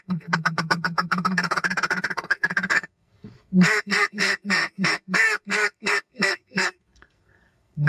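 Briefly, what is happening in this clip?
Homemade acrylic duck call with a short reed blown in quacking sequences: single quacks and runs of several quacks in a row.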